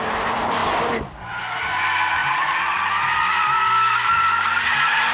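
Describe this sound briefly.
Audi RS3's turbocharged five-cylinder engine revving hard and its tyres squealing as the car drifts.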